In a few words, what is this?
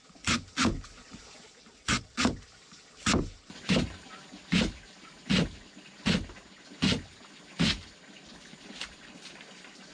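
knocking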